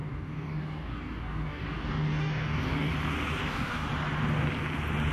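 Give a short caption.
Lockheed C-130 Hercules's four turboprop engines running as it passes low overhead on approach with its landing gear down.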